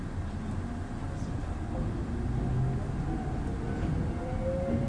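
Toyohashi Railway 1800-series electric train running, heard from inside the car: a steady rumble from the wheels on the rails, with a motor whine that rises in pitch near the end as the train gathers speed.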